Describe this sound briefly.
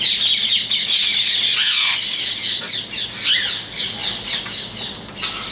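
A flock of rose-ringed parakeets calling in bursts of shrill, rapidly repeated screeches.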